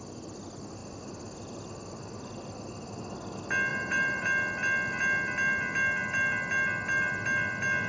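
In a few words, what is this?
crossing bell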